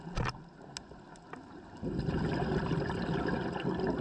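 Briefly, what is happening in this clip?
A scuba diver breathing through a regulator underwater.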